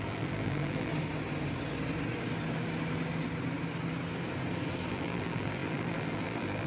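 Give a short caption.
Heavy diesel machinery running steadily: the engines of the excavators and crawler bulldozers working coal on a barge.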